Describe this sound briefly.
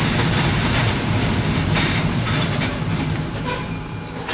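Passenger train's wheels running over the rails, heard from the rear cab, with dense rolling noise.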